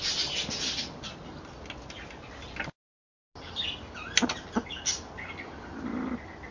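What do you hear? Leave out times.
Birds calling: scattered short chips and clicks.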